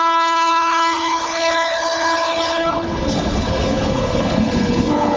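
Indian Railways locomotive horn sounding one long steady blast of about three seconds, followed by the rumble of the running train. A second horn blast at a different pitch starts near the end.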